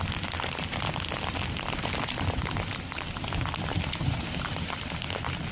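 Rain falling, with many separate drops ticking close by over a steady low rumble.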